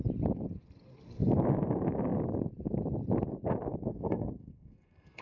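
Wind gusting across the camera microphone in a snowstorm, a rough low rumble that comes in uneven bursts, strongest for about a second near the middle.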